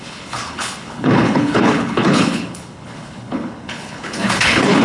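A door slamming, with several knocks and thumps, the loudest near the end.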